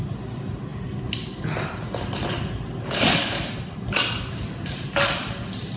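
Metal chain of a weighted dip belt rattling and clinking in several short bursts as it is unhooked from an iron weight plate, the loudest burst near the end.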